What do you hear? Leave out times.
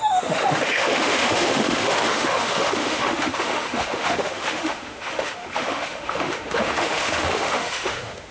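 A shar-pei dog splashing as it wades and bounds through a shallow stream, with ducks calling.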